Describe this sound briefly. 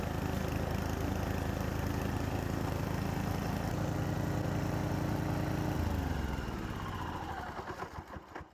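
PowerSmart 209cc gas walk-behind mower engine running steadily while being pushed across the lawn.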